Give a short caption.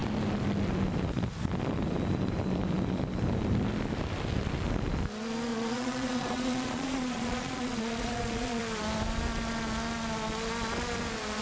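3D Robotics Iris quadcopter's motors and propellers buzzing, heard from the camera it carries.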